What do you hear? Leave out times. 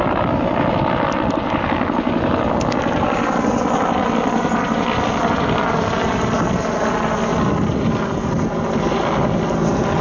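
A helicopter flying past with a steady rotor and engine sound.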